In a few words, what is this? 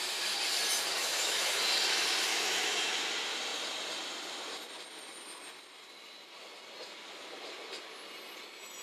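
freight train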